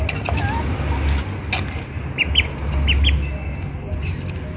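Crested ducklings peeping in short high calls, with a few lower calls, while they feed from a clay bowl, their bills pecking and clicking against the feed and bowl. A steady low hum runs underneath.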